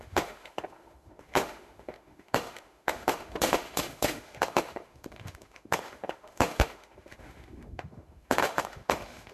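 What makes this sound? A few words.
fireworks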